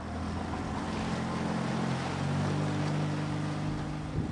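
Small outboard motor on an inflatable dinghy running under way, its pitch and loudness climbing as it speeds up, then holding steady over a rush of wind and water. It cuts off shortly before the end.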